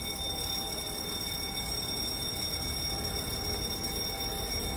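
Railway level-crossing warning alarm sounding a steady high tone over a low rumble.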